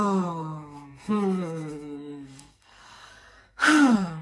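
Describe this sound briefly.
A woman's voice letting out three voiced sighs, each sliding down in pitch.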